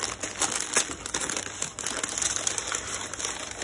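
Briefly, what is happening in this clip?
Brown kraft wrapping paper crinkling and rustling as it is pulled open by hand, a continuous run of small crackles with a few louder ones.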